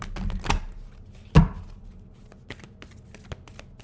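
Moonology oracle deck being shuffled by hand: a run of quick card clicks and snaps, with a louder knock about one and a half seconds in.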